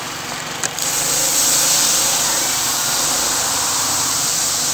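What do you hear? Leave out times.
Motorcycle engine running as the bike rolls out of a fuel station and waits at the roadside, with road traffic passing.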